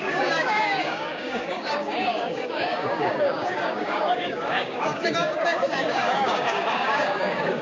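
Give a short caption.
Many people talking at once, overlapping conversation and chatter echoing in a large room.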